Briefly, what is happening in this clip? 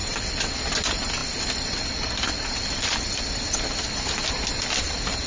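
Steady high-pitched chorus of insects, with scattered clicks and knocks of rocks and dry sticks being handled and laid into a hearth.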